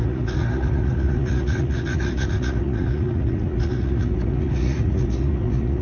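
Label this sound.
marker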